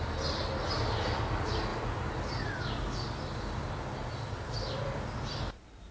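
Small birds chirping outdoors: short, high, falling chirps come irregularly, about two a second, with one longer falling call about two and a half seconds in, over a steady low outdoor background noise. The sound cuts off suddenly near the end.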